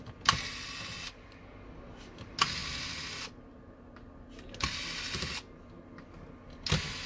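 Electric precision screwdriver running in four short bursts, each under a second, about every two seconds, each starting with a click, as it unscrews the small screws holding the phone's back frame.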